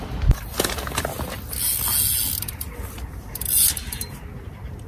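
Ratcheting mechanical clicks of a fishing reel, with a few sharp knocks, the loudest about three and a half seconds in.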